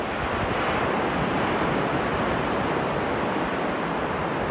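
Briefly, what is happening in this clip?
Sea surf breaking along a beach.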